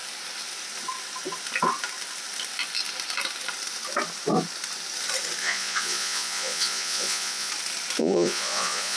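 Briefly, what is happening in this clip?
Shredded cabbage and carrot sizzling in a nonstick frying pan as they are stir-fried with a spatula. The sizzle slowly grows louder, with scattered scrapes and a few knocks of the spatula against the pan.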